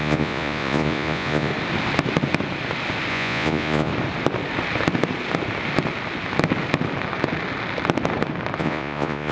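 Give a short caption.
Fireworks going off.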